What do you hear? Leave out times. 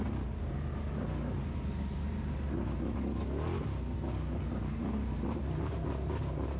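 ATV engine running steadily at a slow, even pace over a rough dirt trail, with a few scattered knocks.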